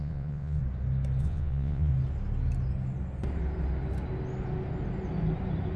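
Steady low hum of an engine running, with a higher tone joining in about halfway through.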